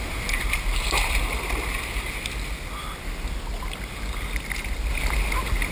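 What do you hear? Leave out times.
Kayak paddling on calm water: water trickling and dripping off the paddle blades and along the hull, over a low steady rumble.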